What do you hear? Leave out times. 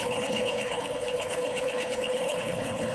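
Small benchtop mill running with a steady hum while a twist drill cuts a set-screw hole in a metal block.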